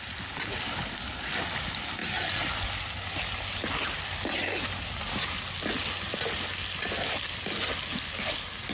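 Chicken pieces sizzling in a large black pan over a wood fire, with a spoon stirring them and knocking against the pan in irregular sharp clicks.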